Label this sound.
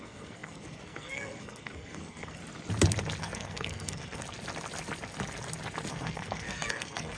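animal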